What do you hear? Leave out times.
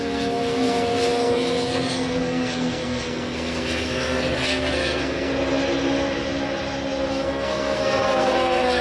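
Several racing motorcycle engines running hard around the circuit, heard as a steady drone of overlapping engine notes whose pitch slowly rises and falls.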